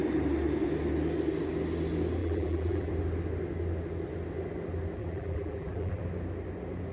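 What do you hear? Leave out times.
ScotRail Class 158 diesel multiple unit pulling away from the platform, its underfloor diesel engines running with a steady high whine over them.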